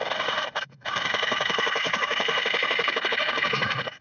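Jeweller's piercing saw cutting into a thin metal ring strip: quick, even back-and-forth rasping strokes, with a brief pause about a second in before sawing resumes.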